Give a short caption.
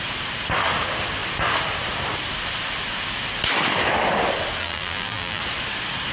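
Shotguns firing.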